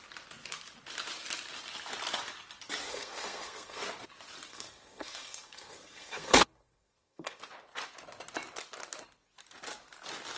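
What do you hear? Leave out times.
Sheets of white packing paper crumpling and crinkling as dishes are wrapped by hand.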